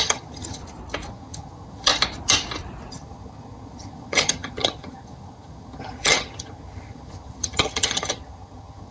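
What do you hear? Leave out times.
Socket ratchet clicking while undoing a motorcycle's 21 mm rear axle nut.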